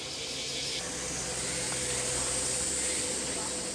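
Steady outdoor background noise with a faint, constant low hum from a distant engine.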